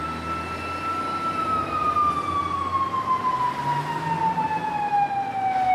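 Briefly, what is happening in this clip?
Fire truck siren winding down in long, slow falling glides.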